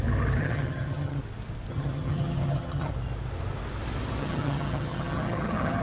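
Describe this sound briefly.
Mercedes-AMG S63 coupe's twin-turbo V8 through a custom exhaust, loud as the car pulls away and accelerates.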